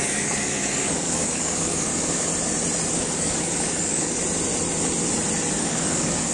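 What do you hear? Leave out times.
Combine harvester running close by while its unloading auger pours wheat into a tractor trolley.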